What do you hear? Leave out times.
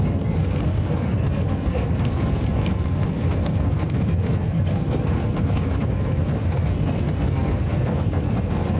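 Horse-drawn tram running along its rails: a steady, loud rumble and rattle of the tramcar in motion, with wind on the microphone.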